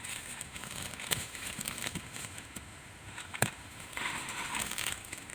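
A nylon mesh fish keep net being handled, its netting rustling and crackling, with two sharp clicks about one and a half and three and a half seconds in.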